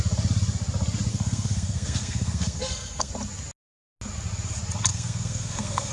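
An engine running steadily, a low even pulsing, cut off briefly by a half-second gap about three and a half seconds in.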